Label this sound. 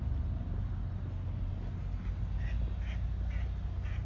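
duck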